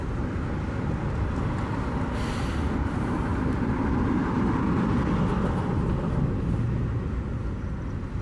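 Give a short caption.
Freight train cars (covered hoppers and boxcars) rolling slowly past.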